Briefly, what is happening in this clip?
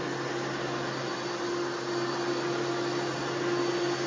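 Hoover Elite-based upright vacuum, a direct-air cleaner, running steadily while pushed over carpet: a constant motor hum with a rush of air.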